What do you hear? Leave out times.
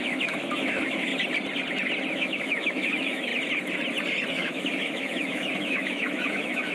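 A large flock of young broiler chickens peeping and chirping continuously, many high calls overlapping into a steady din.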